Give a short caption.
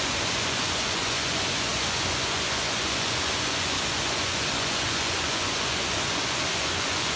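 Water overflowing a dam spillway, pouring down the concrete wall and splashing over rock steps into the pool below: a steady rushing hiss.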